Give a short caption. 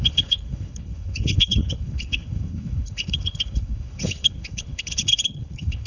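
European goldfinch giving rapid runs of short, sharp twittering calls.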